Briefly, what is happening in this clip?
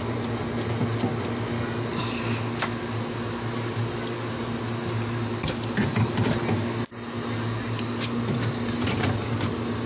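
Steady electric hum of a running refrigerator, with scattered clicks and knocks as plastic bottles and drink cartons are handled and set on its wire shelves.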